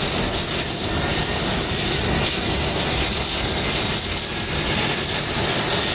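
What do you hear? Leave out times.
Sikorsky S-97 Raider on a ground run, its GE YT706 turboshaft engine running with the coaxial rotors and pusher propeller turning: a steady, loud turbine whine over the rotor and propeller noise.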